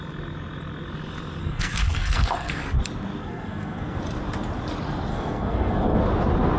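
Traffic noise from the road bridge overhead: a steady low rumble that swells over the last few seconds as a vehicle approaches. About one and a half seconds in there is a brief clatter of knocks and a little splashing.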